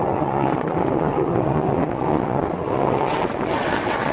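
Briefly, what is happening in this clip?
Snowbirds CT-114 Tutor jet flying overhead.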